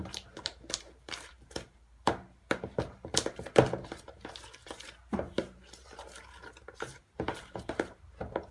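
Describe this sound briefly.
A spatula stirring sticky, borax-activated glue slime in a plastic bowl, giving irregular wet clicks and scrapes.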